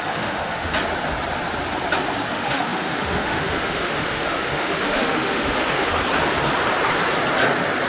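Rocky mountain river rushing over rapids below a footbridge, a steady rush of water. A few light footstep taps on the bridge's metal grating sound over it.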